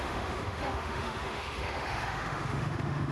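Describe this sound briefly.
Engine of a motor vehicle running steadily as it travels along a road, its pitch stepping up and down with speed changes.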